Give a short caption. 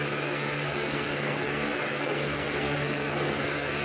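AM radio tuned to 1134 kHz before the station signs on: steady static hiss with a low hum.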